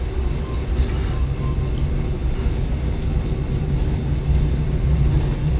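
Steady low roar of a glassworks furnace, an unbroken rumble.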